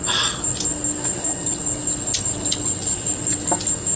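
A crunchy bite into a slice of raw green mango about half a second in, followed by a few sharp crunching clicks of chewing. Behind it, insects trill steadily in a high, evenly pulsing tone.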